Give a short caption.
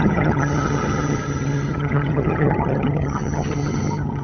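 Scuba diver breathing through a regulator underwater.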